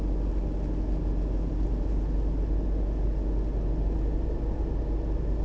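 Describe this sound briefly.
Corded electric drill running steadily as it bores holes into a brick and stone wall.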